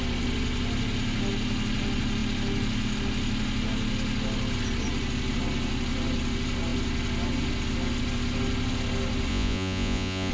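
Suzuki Every DA62V's 660 cc three-cylinder engine idling steadily, heard from inside the cab by the driver's footwell.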